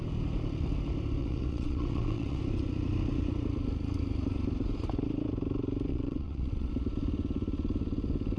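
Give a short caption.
Yamaha WR250F's single-cylinder four-stroke engine ridden off-road.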